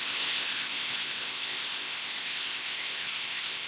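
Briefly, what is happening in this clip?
Water rushing and splashing as it pours out from beneath a traditional water-powered flour mill (gharat) and runs down a small channel.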